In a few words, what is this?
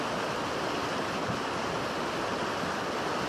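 stream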